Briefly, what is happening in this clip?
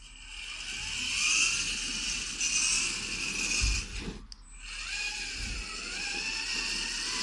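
Radio-controlled eight-wheeled model truck driving: its motors and gears whine, rising and falling with speed.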